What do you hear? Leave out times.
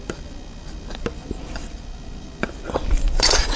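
Pencil and clear plastic ruler worked on fabric: scattered light taps and clicks as the ruler is set down and the pencil marks the cloth.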